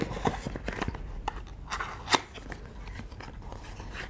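Small cardboard box being slid out of an advent calendar's slot and handled: irregular scrapes and rustles of paperboard, with a sharper click a little after two seconds in.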